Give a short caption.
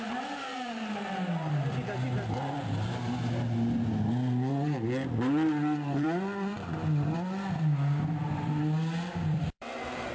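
Rally car engines at full throttle.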